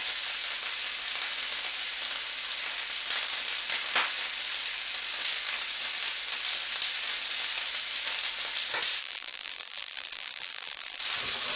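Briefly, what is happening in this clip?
Small pieces of food frying in oil in a small square frying pan, with a steady sizzle that grows slightly stronger over time. Sharp clicks and knocks come now and then.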